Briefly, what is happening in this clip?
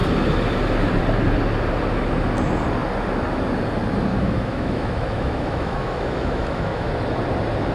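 Steady road traffic on a city street: cars and buses running past with tyre and engine noise.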